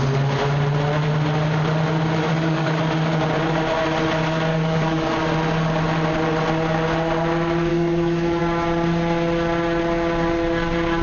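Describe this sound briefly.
Short Skyvan's twin turboprop engines and propellers on the takeoff run, heard from the cockpit.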